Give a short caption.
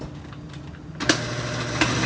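A few light knocks as the blender jar and lid are handled.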